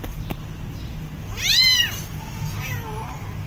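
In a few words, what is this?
kitten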